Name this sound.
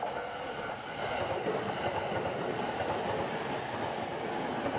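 train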